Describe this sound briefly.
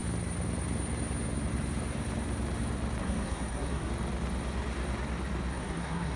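NYPD helicopter flying low overhead, the rapid beat of its main rotor blades and its engine running steadily.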